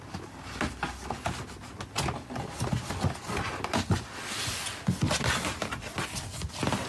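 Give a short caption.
Cardboard gift box being handled and opened.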